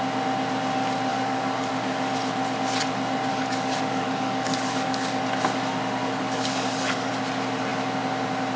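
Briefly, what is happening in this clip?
Steady machine hum with several constant tones, like a running fan or appliance in a small room. A few faint rustles of a microfibre cloth wiping and handling a phone screen come and go over it.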